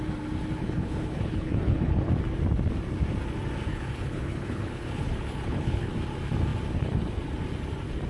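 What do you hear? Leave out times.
Small motorcycle engine running while riding, with wind rumbling on the microphone; the engine note rises and falls.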